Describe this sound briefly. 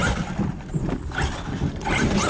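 Electric RC truck driven over loose dirt.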